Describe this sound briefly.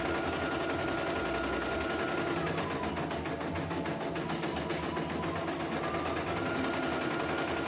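CNY E900 portable computerised embroidery machine stitching a design: a rapid, steady needle clatter, with a whine that rises, holds and falls back several times.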